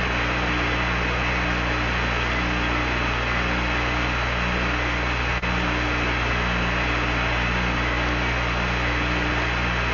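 Steady hiss and low hum of an open space-to-ground radio channel, with a faint low tone pulsing on and off about once a second.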